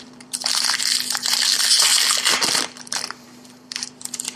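Trading card pack wrapper being torn open and crumpled: a dense crinkling run of about two seconds, then a few lighter rustles and clicks as the cards are handled.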